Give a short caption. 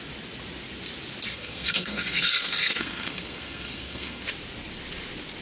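Small metal clicks from a stiff snap ring being worked down the mainshaft of a Borg-Warner T-10 four-speed transmission toward the groove that retains its bearing. A few single clicks.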